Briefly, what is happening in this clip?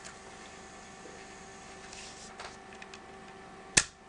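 Panasonic XBS Walkman-style cassette player running a test with its lid open, its small motor giving a faint steady hum.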